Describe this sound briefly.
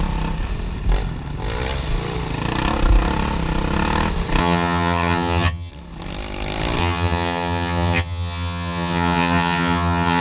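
Yamaha WR450F's single-cylinder four-stroke engine running under changing throttle, its pitch rising and falling.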